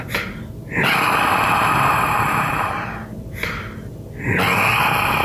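A person breathing heavily through the hand cupped over their mouth and nose: a short sharp breath at the start, then a long exhale about half a second in and another near the end.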